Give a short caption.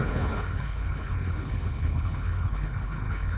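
Car engines idling with a steady low rumble.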